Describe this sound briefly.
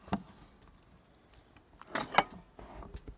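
Hands dredging raw beef slices in flour in a metal tray.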